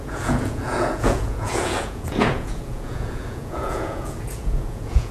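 Cloth rustling as a T-shirt is pulled on over the head, then a couple of short sprays from a cologne bottle, and a soft thump near the end.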